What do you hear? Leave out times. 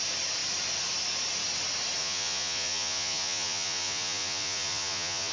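Homemade band sawmill ripping a mahogany log lengthwise, the saw running loud and steady with a high whine over the machine's hum.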